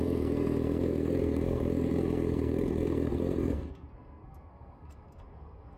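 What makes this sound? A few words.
motorcycle engine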